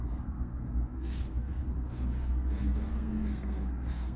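Copic marker tip stroking across Bristol paper in repeated short strokes, about two or three a second, with a low steady hum underneath.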